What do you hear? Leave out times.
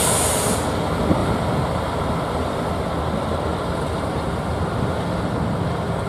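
Convoy of Class 70 diesel locomotives running light at low speed, their GE PowerHaul V16 engines making a steady low rumble.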